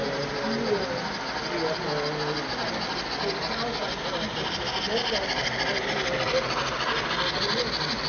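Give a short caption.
Three-rail O-gauge model trains rolling around the layout track, with a constant murmur of people talking in the room.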